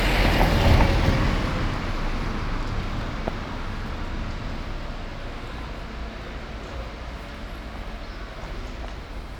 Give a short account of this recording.
"It’s five o’clock with bells on Tuesday in the time of COVID19" Soundwalk, Chapter XLV of Ascolto il tuo cuore, città. I listen to your heart, city, Tuesday April 14th 2020. San Salvario district Turin, walking to Corso Vittorio Emanuele II and back, thirty five days after emergency disposition due to the epidemic of COVID19. Start at 4:51 p.m. end at 5:18 p.m. duration of recording 27’02”, The entire path is associated with a synchronized GPS track recorded in the (kmz, kml, gpx) files downloadable here: